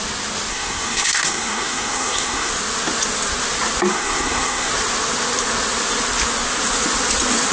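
Honeybees buzzing faintly and steadily around a smoked hive, with a short scraping crack about a second in as the wooden hive lid is pried loose, and a sharp knock about four seconds in.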